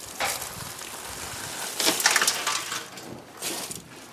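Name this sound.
debris rustling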